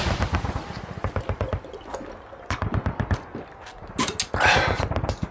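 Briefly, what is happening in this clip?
Bursts of rapid automatic gunfire.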